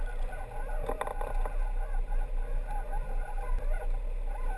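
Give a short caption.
Sportfishing boat's engine running in gear with a steady low rumble, with wavering higher-pitched tones and a few sharp knocks over it.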